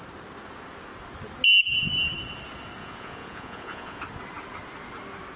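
A single short, shrill whistle blast about one and a half seconds in, lasting about a second.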